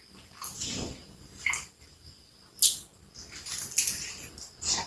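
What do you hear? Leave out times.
Close-miked chewing of a hot dog in a soft bun: wet mouth clicks, smacks and soft squishing in an irregular stream.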